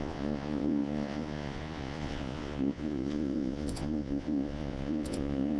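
KTM EXC 300 two-stroke dirt bike engine running under throttle, its revs rising and falling over and over. Two brief sharp clicks come about three and a half and four and a half seconds in.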